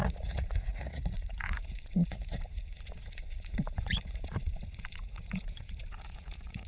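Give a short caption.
Underwater water noise picked up by a diver's camera: a low rumble and gurgle with scattered sharp knocks and clicks.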